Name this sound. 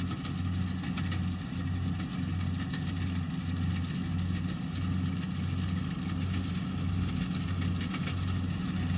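combine harvester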